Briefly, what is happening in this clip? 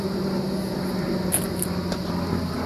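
1976 Honda CB550's air-cooled inline four-cylinder engine idling steadily.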